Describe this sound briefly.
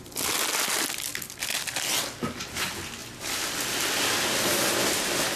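Foil trading-card pack wrappers crinkling and tearing as packs are opened and the wrappers handled.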